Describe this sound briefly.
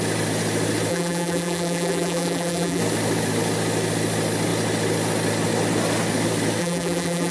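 BMW K1100LT motorcycle's inline-four engine running steadily at a low cruising speed, under road and wind noise.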